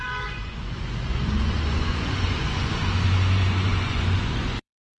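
City street traffic: a vehicle horn sounds and stops under a second in, then engines run with a low rumble that grows louder. The sound cuts off abruptly near the end.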